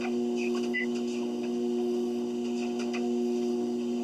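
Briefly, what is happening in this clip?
Home treadmill running with a steady motor hum, with light clicks scattered through it.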